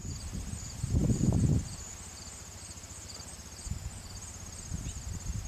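Insects chirping in a steady high pulsing trill, with a second, shorter chirp repeating about twice a second. A low rumble is loudest from about a half to one and a half seconds in.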